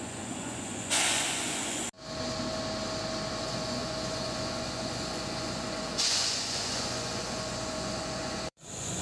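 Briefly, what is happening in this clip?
Diesel engine of a 140-tonne railway breakdown crane running steadily.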